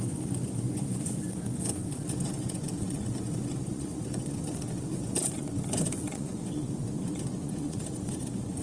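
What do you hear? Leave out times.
A steady low mechanical rumble with a constant hum, and light footsteps on pavement clicking over it.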